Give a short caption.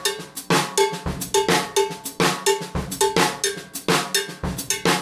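Drum kit playing a linear groove led by a mounted cowbell: cowbell, kick, snare and hi-hat strokes each fall on their own beat in an even, repeating pattern, with the hi-hats closing on the 'e' of 1 and the 'a' of 2.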